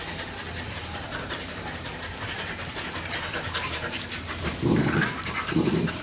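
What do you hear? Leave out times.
Border collies panting hard, worn out from a tug-of-war over a towel.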